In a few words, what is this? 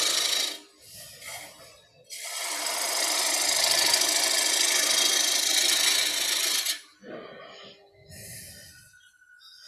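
wood lathe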